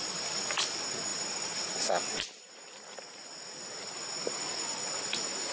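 Steady high-pitched trilling of crickets or similar insects, with a few sharp clicks. After the loudest click, about two and a half seconds in, the background drops away and slowly swells back.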